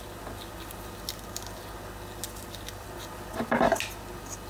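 Courgette flowers being pulled apart by hand: faint handling, then a short cluster of crisp crackles and snaps about three and a half seconds in as the petals and stem tear.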